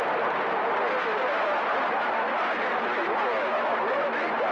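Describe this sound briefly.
CB radio receiver on channel 28 carrying heavy static from a weak long-distance skip signal, with faint garbled voices of distant stations buried in the hiss.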